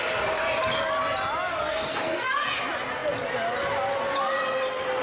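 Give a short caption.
A basketball game in play in a large school gym: the ball bouncing on the hardwood court amid voices calling out, all ringing in the hall's echo.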